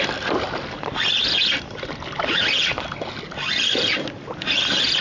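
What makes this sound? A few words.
water splashing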